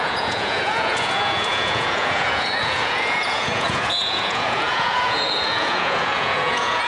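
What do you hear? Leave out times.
Steady din of a busy indoor volleyball hall: many voices, balls being hit and bouncing on hardwood floors, and sneakers squeaking.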